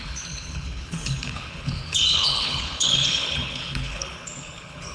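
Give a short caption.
A futsal ball being kicked and thudding on the hard court, echoing in a large sports hall. Sneakers squeak on the floor and players shout.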